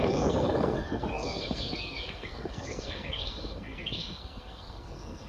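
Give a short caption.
Several songbirds singing and chirping, a busy chorus of short calls and trills, with a low rushing noise that swells and fades several times underneath.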